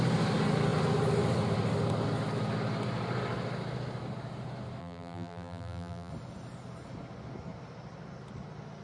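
Class 68 diesel locomotive running as its train moves away along the curve, the engine hum and train noise fading steadily.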